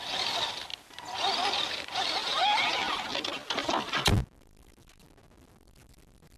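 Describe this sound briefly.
Axial SCX10 RC crawler's electric motor and gears whining, the pitch rising and falling with short throttle blips as it climbs.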